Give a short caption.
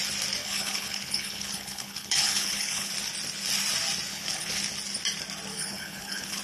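Batter sizzling in oil as mini dosas fry on a cast-iron tawa.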